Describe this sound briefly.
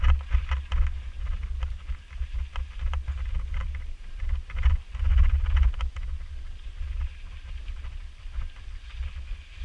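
Wind buffeting the camera's microphone while riding a mountain bike over a dirt and gravel trail. It comes as a gusting low rumble, with frequent small clicks and rattles from the bike and its tyres on stones.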